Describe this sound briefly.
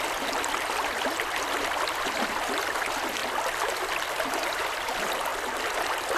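Mountain stream of snowmelt water flowing over its bed: a steady rush of running water with fine splashing ticks, and no deep rumble.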